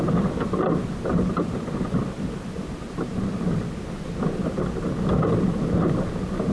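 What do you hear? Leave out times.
Jeep YJ crawling up a rough rocky trail: the engine runs steadily under a constant drone.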